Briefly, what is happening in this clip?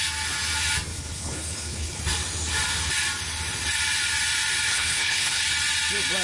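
Compressed air hissing in three long spells as a dump truck tire is aired up on its rim, each spell starting and stopping abruptly. There are two sharp pops.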